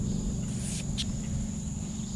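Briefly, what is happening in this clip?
Insects trilling steadily on one high note over a low rumble, with a few short scraping swishes as the magnet-fishing rope is hauled in over the concrete bridge rail.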